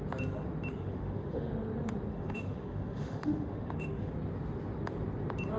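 Button presses on a handheld laser distance meter: about a dozen small clicks at irregular intervals, several of them with a short, high beep from the meter, over a low steady room hum.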